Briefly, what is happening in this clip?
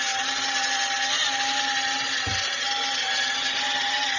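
Battery-powered ride-on Thomas the Tank Engine toy train running along its plastic track, its electric motor giving a steady whine.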